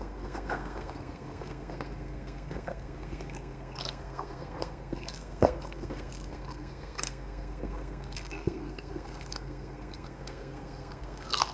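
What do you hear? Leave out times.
Close-miked chewing and mouth sounds of a person eating rice and fried chicken with sambal by hand, with many short wet clicks and a few crunches. A steady low hum runs underneath.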